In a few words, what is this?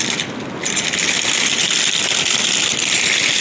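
toy stroller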